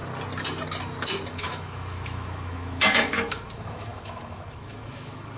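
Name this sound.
grill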